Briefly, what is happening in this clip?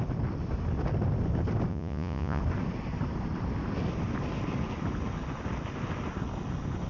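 Loud wind rush buffeting the camera microphone as a bicycle descends a steep road at high speed, steady throughout.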